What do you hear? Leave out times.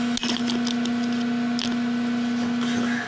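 Epson SureColor F2100 direct-to-garment printer running with a steady mechanical hum and scattered light clicks.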